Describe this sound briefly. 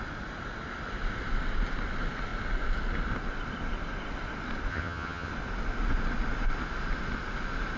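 Ocean surf washing and breaking, with wind buffeting the microphone.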